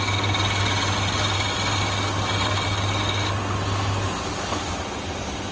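Electric wood lathe motor running with a steady hum and a higher whine as it spins a wooden spindle; the whine stops about three seconds in and the hum about a second later as the lathe is switched off.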